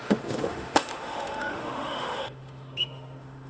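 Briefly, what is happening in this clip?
Stunt scooter wheels rolling on concrete.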